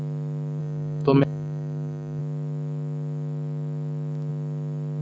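Steady electrical mains hum in the recording, a low buzz with a ladder of overtones. A brief burst of voice about one and a half seconds in.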